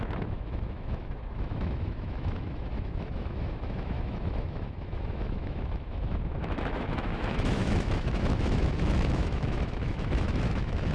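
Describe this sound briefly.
A moving train heard from on board: a loud, steady rushing noise, heavy with wind buffeting the microphone, with no distinct wheel clicks.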